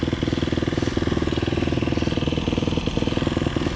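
GasGas dirt bike engine idling steadily with an even, rapid pulse, heard close up from the rider's seat.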